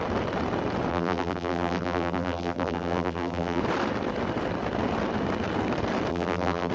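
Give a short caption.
Motorcycle riding at about 45–50 mph: a steady rush of wind over the camera's microphone, with engine and road noise underneath.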